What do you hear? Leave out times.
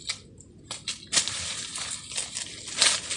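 Rustling and crinkling of a bag and dry leaves as a captured snake is lowered into a cloth sack and the sack is twisted shut. A few soft clicks come first.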